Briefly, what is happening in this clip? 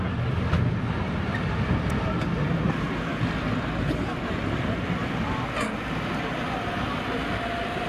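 Motor-racing trackside din: engines running with indistinct talking over them.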